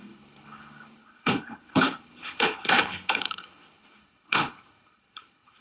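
Sharp clacks of hard makeup cases being handled: a quick run of about five knocks and clicks starting about one and a half seconds in, then one more a little later.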